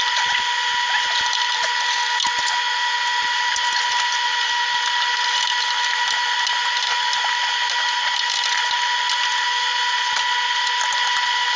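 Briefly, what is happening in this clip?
Small clicks and taps of a screwdriver and sheet-metal parts as the gas water heater's flame sensor and burner access cover are screwed back in place, over a steady high-pitched whine and hiss.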